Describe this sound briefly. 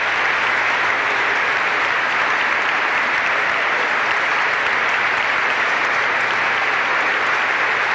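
A large crowd applauding steadily, a dense unbroken clapping that holds at the same level throughout.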